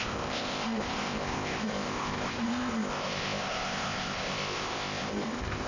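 RC model airplane's motor and propeller heard from the onboard camera: a steady droning hum over rushing wind. The pitch drops about three seconds in and climbs back up around five seconds in as the throttle and load change.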